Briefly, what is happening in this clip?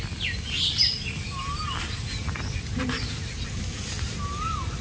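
Wild birds calling over a steady low background hum.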